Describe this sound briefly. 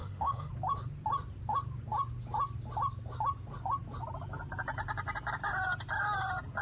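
White-breasted waterhen calling.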